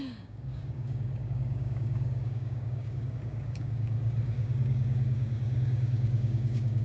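A motor vehicle's engine running close by: a steady low rumble that grows louder over the last few seconds, with a few faint clicks over it.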